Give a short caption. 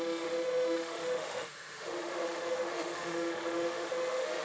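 A few faint clicks and knocks.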